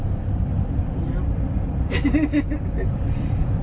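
Steady low rumble of a van's engine and road noise heard from inside the cab while driving, with a short laugh about halfway through.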